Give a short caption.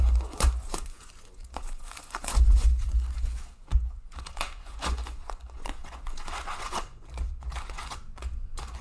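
A 2019-20 Upper Deck Series 2 hockey card box and its foil packs being torn open and handled: irregular tearing and crinkling of cardboard and wrappers.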